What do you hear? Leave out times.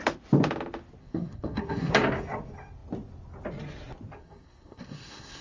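A cabin door being opened and handled, with knocks, thuds and footsteps in a small room.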